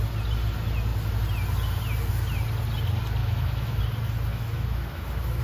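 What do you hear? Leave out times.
Honeybees buzzing around an open hive frame, over a steady low rumble. A few short falling bird chirps sound high above.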